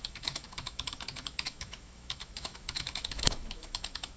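Rapid typing on a computer keyboard, many quick keystrokes in a row. One key is struck much harder about three and a half seconds in, and the typing stops shortly after.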